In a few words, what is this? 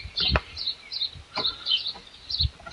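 bird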